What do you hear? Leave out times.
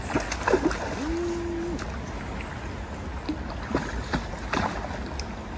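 A large fish thrashing and splashing at the river's surface close to the bank.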